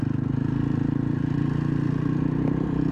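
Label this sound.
motorcycle engine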